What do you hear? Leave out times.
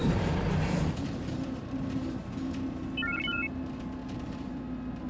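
Bus running, heard from inside the cabin.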